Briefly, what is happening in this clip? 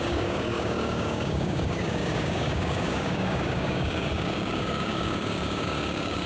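Street traffic of small motorcycle engines: motorbikes, scooters and a motorcycle rickshaw running past in a steady mix.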